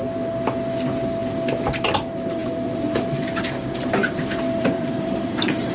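Steady droning hum of a boat's running machinery, holding one tone, with scattered clicks and knocks from tackle and people moving on the deck.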